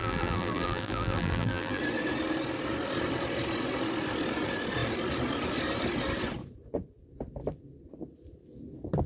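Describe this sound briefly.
Redcat Gen8 Scout RC crawler's electric motor and gear drive whining as it drives and pushes snow with its plow.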